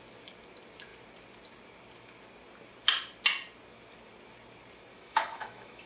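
Coconut water trickling from a can through a fine-mesh strainer into a stainless skillet of braising pork, with three sharp metallic clinks of the kitchenware: two close together about two and a half seconds in and one about five seconds in.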